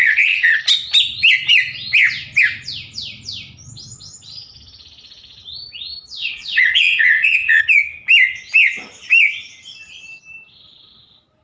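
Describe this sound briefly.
Male green leafbird (cucak ijo) singing.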